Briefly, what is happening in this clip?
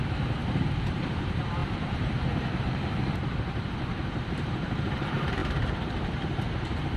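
Steady low rumble of an idling motorcycle engine, with street traffic around it.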